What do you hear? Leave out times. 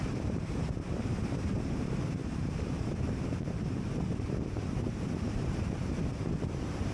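Steady wind and road noise of a car travelling at highway speed, deep and unbroken.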